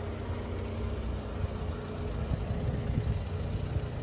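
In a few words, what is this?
truck engine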